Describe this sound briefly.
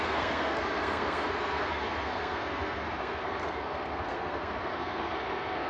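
Jet engines of an SAS Airbus A320neo airliner landing.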